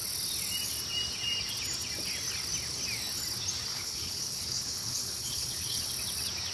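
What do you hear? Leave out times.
Nature ambience of insects trilling steadily.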